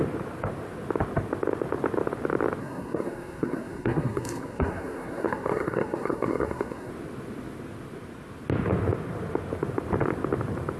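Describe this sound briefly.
Aerial fireworks display: shells bursting amid dense, irregular crackling.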